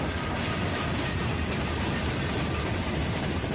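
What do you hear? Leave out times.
Freight train's covered hoppers and tank cars rolling past close by: a steady, loud rumble and clatter of steel wheels on the rails.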